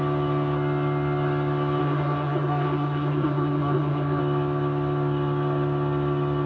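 Motorboat engine running at a steady speed: a constant, loud droning hum that holds one pitch throughout.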